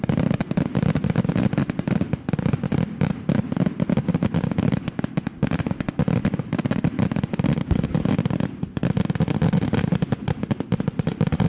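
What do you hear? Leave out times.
Daytime fireworks display: a dense, continuous barrage of loud bangs from aerial shells bursting into coloured smoke and white debris, one report hard on the next.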